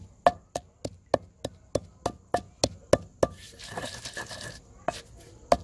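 A wooden pestle pounding green chillies and herbs in a stone mortar: sharp, regular knocks about three a second. Partway through the pounding pauses for about a second of hissing noise, then resumes.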